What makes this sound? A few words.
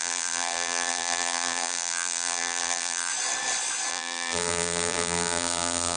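wood lathe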